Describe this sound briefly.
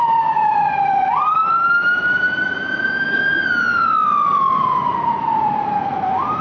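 Fire engine siren on a 2017 Pierce Arrow XT.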